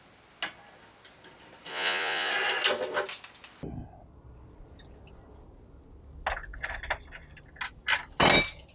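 A bunch of house and car keys jangling as a wire hook through the letterbox lifts them off a wooden shelf. Later come light clicks and rattles at the metal letterbox, ending in one loud, sharp metallic clack near the end.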